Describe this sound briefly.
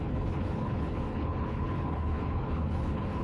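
Inside a city bus driving at steady speed: a continuous low drone of engine and road noise, with a steady whine of several tones running through it.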